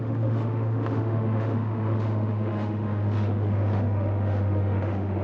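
A loud, steady, low engine drone that swells slightly toward the middle, with footsteps ticking about twice a second.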